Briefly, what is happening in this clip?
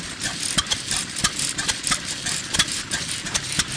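OTORI 3 hp single-cylinder stationary engine from around 1940 running steadily, exhausting through a very small muffler with an even, sharp beat of firing strokes.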